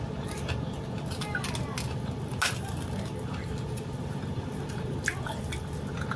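Close-up eating sounds of a person eating rice and prawn crackers by hand: wet chewing and small mouth clicks over a steady low hum, with one sharp, loud snap about two and a half seconds in.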